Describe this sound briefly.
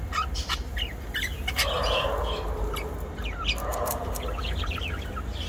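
Budgerigars chirping and chattering: short high chirps and quick up-and-down calls scattered throughout.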